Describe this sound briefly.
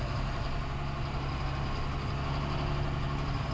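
John Deere 6930 tractor's six-cylinder turbo diesel engine running steadily, its note shifting in pitch several times.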